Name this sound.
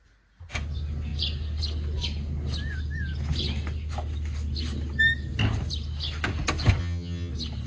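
footsteps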